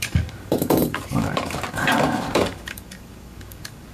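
Light metallic clicks and clatter of tiny screws and small repair tools being handled on a work surface: a busy run of rattling ticks for about the first two and a half seconds, then a few scattered ticks near the end.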